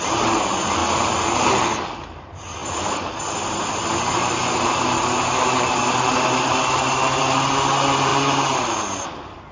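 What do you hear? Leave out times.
The brushless motors (Racerstar BR2212 1000KV) of a quadcopter with 10-inch props spin up in repeated throttle bursts, their whine rising and falling.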